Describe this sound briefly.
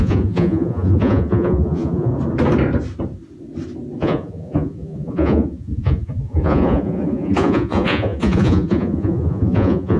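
Pool balls in play on a bar-box pool table: sharp clicks of cue tip and ball-on-ball contacts and knocks off the cushions, with pocketed balls dropping and rolling through the table's enclosed ball return in thuds and a low rumble.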